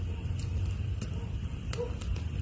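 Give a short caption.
Firewood burning in a homemade perforated-can fire pit.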